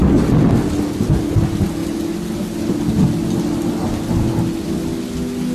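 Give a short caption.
Steady rain falling.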